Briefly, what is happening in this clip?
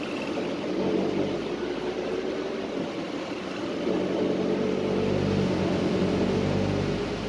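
Inside a city transit bus under way.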